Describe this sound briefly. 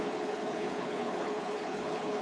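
Steady, loud whir of equipment-room ventilation, with a few steady humming tones running through it.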